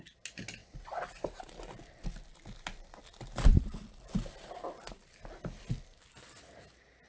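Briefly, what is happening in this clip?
Plastic shrink wrap being torn and crinkled off a cardboard box by gloved hands, in irregular crackling rustles.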